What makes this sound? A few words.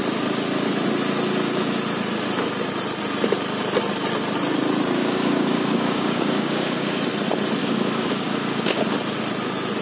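motor scooter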